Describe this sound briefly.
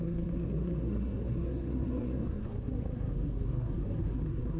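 Royal Enfield Classic 350's single-cylinder engine running under way.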